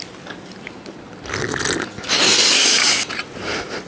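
Crispy fried food crunching as it is bitten and chewed close to an ASMR microphone. The crunch starts about one and a half seconds in and is loudest a little after two seconds.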